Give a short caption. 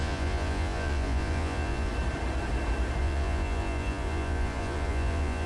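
Canadian National freight train rolling across a steel railway bridge, heard from a distance as a steady low rumble.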